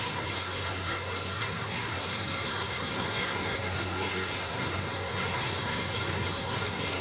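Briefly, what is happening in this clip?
Two Union Pacific diesel locomotives hauling a coal train pass close by at steady speed. Their engines run with a steady low hum and a thin high whine over the rumble of the wheels on the rails.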